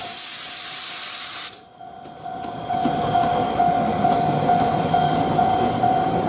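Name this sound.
steam train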